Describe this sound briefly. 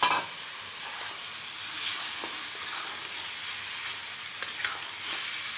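Beef pieces sizzling in hot oil and spice paste in a nonstick wok while a spatula stirs and scrapes them, braising the meat in the masala. A steady sizzle runs under scattered clicks of the spatula against the pan.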